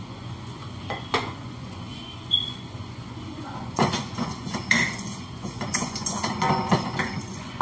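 Plastic spatula scraping and knocking against a nonstick wok while grated coconut is stirred over the heat. A couple of single knocks come in the first half, then a busy run of scraping and tapping from about halfway through.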